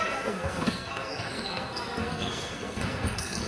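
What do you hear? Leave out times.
Basketballs bouncing on a hardwood gym floor during a game.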